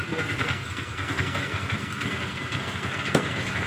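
A few sharp knife chops through chicken onto a wooden log chopping block, widely spaced, one about three seconds in and another near the end. Under them runs a steady engine hum, like an idling engine.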